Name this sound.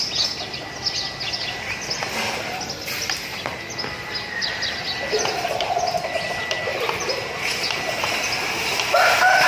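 rooster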